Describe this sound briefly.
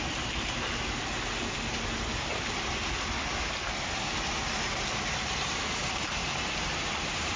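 Steady low outdoor rumble of ambient noise, like distant road traffic, with a few faint ticks.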